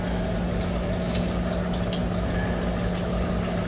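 Hot oil sizzling and bubbling around wonton-wrapped tacos deep-frying in a pot, with a few sharp ticks about two seconds in.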